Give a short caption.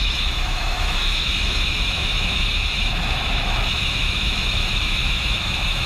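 Motorcycle riding along a road.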